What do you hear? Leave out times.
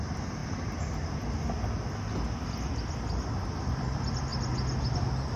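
Steady chorus of crickets chirping, over a low background rumble.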